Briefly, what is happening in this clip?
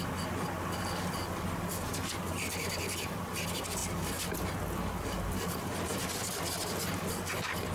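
Kitchen knife slicing through raw pork neck and scraping on a wooden cutting board: faint, scratchy cutting strokes with a few light taps.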